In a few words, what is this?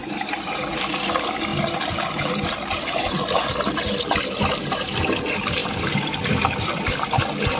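engine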